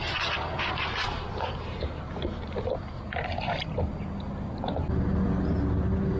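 Scattered clicks, taps and scrapes of a round plastic fish bucket's lid being handled as a caught tilapia is put away, with a low rumble in the last couple of seconds.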